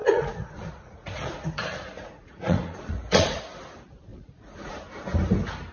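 A cat scrabbling and bumping against a cardboard cat house: irregular scrapes and thumps on the cardboard, with the sharpest knock about three seconds in.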